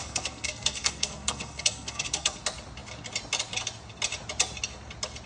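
Rapid, irregular light clicks and taps, several a second, as a diamond-plate floor plate is worked against a golf cart's frame to seat it, over a low steady hum.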